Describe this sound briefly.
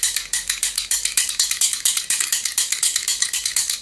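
Brockhage manual pick gun being fired again and again into a lock cylinder's keyway.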